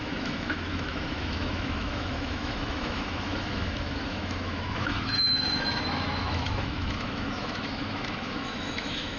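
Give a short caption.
Steady rumble of wind and tyre noise from a bicycle being ridden along a paved street, heard from a camera on the bike.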